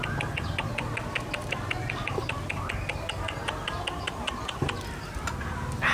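A rapid, even series of light clicking or kissing sounds made with pursed lips, about five a second, stopping about four and a half seconds in. A short burst of noise follows near the end.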